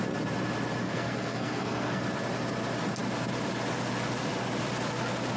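Motor boat's engine running steadily under way, a constant low drone, with the wash of the wake churning along the hull.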